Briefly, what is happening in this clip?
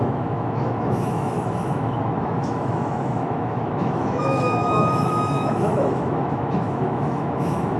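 Kintetsu 9820 series electric train with Mitsubishi IGBT-VVVF drive running along the line: a steady rumble of wheels on rail.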